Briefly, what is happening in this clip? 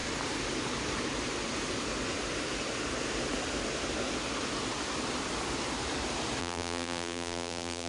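A mountain creek flowing, a steady even rush of water with no breaks.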